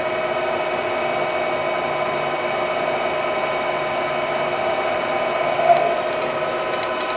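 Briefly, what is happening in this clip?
Large manual metal lathe running steadily at 710 RPM, a constant whine made of several tones.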